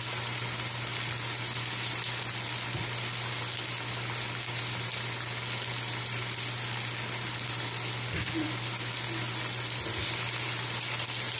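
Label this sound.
frying food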